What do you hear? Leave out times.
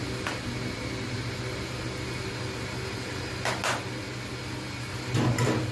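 Steady electrical hum of a portable cooktop under a simmering pan, broken by a few sharp knocks of a spoon against the frying pan, the loudest ones spread through the first two-thirds.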